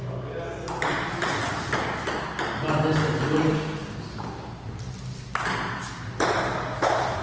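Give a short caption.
Table tennis rallies: a celluloid ball being struck back and forth, a rapid run of sharp clicks from ball on bat and ball bouncing on the table, with short pauses between points.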